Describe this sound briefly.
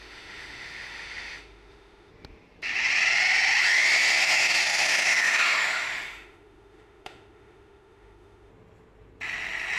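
INGCO rotary hammer drill with a masonry bit, run with no load in the air in separate bursts.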